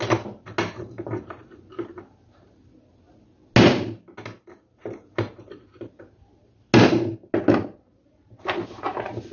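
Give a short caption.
Sleeve bushing being knocked out of and set into an electric fan motor's metal end bell with a screwdriver.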